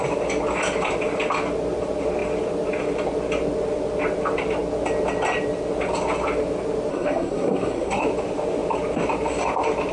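Light scattered clicks and taps of a plastic measuring spoon and small dishes being handled on a kitchen counter, with a few sharper knocks near the end, over a steady low hum.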